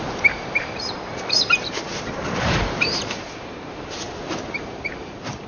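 Bald eagles calling: short, high chirping notes scattered through, over a steady background hiss, with a brief rush of noise about halfway through.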